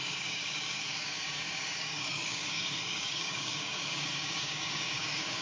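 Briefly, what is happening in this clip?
Brazing torch flame running with a steady, loud hiss while a copper refrigerant line joint on an air conditioner is heated and brazed.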